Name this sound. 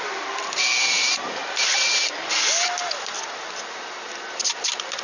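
cordless drill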